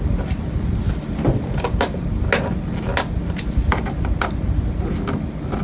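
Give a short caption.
Irregular clicks and taps of a plastic laptop case and small metal parts as a Chromebook's bottom cover is handled and its screws are removed with a screwdriver, over a low steady hum.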